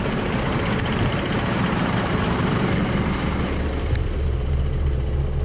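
Scania S500 tractor unit's diesel engine idling steadily, with the loose drumming rattle that the driver calls a nasty sound. From about halfway through it becomes a smoother, steadier low hum as heard from inside the cab.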